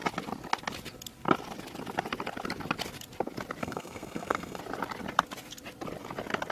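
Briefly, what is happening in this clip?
Screws being backed out by hand from a carbon-fibre side skirt, heard close up: irregular small clicks and taps of the tool, screws and panel.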